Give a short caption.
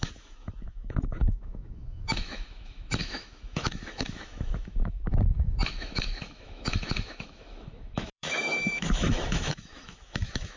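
Grand Power Stribog SR9A2 9mm pistol-caliber carbine firing close by, in quick strings of shots with short pauses between them.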